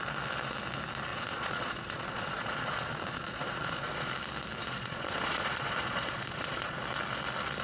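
Stick welding arc running a cap pass along the bottom of a 6-inch steel pipe: a steady crackling hiss with frequent sharp pops.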